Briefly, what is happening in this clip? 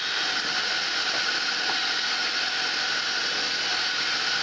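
Homemade table circular saw driven by an electric motor, ripping a board lengthwise: the blade whines steadily as it cuts wood. The sound of the cut swells and eases several times as the board is fed through.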